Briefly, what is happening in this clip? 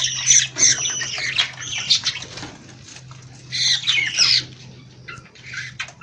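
Budgerigars chattering and squawking.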